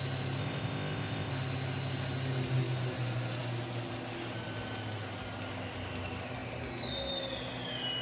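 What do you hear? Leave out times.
Akira Seiki Performa V4 CNC vertical machining center's 8,000 RPM CAT40 spindle running at top speed, a steady high whine over a motor hum.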